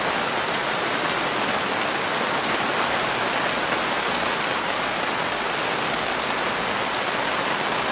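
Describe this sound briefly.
Steady rain falling, an even unbroken hiss.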